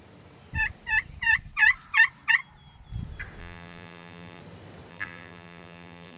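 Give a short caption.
Wild turkey gobbler gobbling: three sharp, loud notes.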